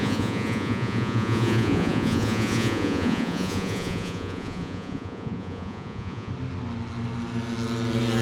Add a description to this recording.
Moto three ... Free practice one ... International Pit Straight ... open lavalier mics on T bar ...